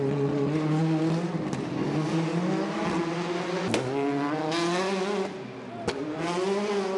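Rally cars' turbocharged four-cylinder engines accelerating hard past, engine note climbing through the revs again and again with gear changes between. There are three sharp cracks along the way.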